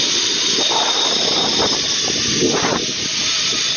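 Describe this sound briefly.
A woman's short rising scream as she sets off down a zipline.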